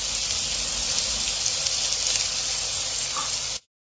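Beancurd (tofu) strips frying in oil in a wok: a steady, high sizzling hiss that cuts off suddenly near the end.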